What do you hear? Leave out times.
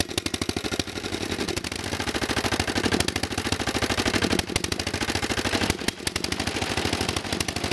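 Lombardini LAP 490 petrol engine on a BCS 20000 walk-behind mower running after a cold start: a rapid, even string of firing strokes.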